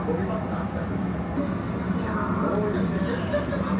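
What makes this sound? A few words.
room tone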